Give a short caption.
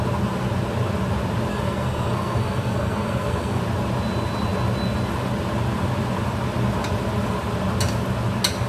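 Kitchen range hood fan running steadily with a low hum, over shrimp frying in a stainless steel pan and being stirred with chopsticks.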